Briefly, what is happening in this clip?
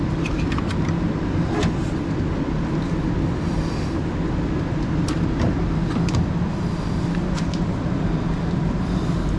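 A steady low drone throughout. Over it come scattered light clicks and taps of wiring connectors and test-probe tips being handled in a vehicle door.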